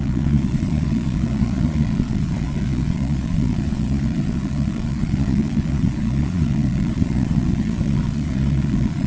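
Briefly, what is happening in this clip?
A steady, unchanging low rumble with a faint high hiss above it, like constant background machinery or air-handling noise; no speech or other events.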